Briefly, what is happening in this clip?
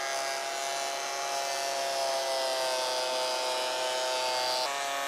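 Vevor 12.5-inch benchtop thickness planer running with a steady motor whine that shifts in pitch several times as boards feed through.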